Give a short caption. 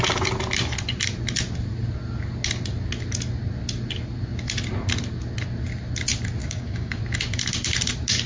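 Small, irregular clicks and taps of hard plastic as a plastic Transformers action figure is handled and a small clip-on machine gun accessory is fitted onto it.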